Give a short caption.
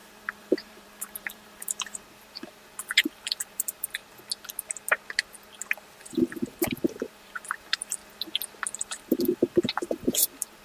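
Close-miked mouth sounds of eating ice cream: scattered wet clicks and smacks throughout.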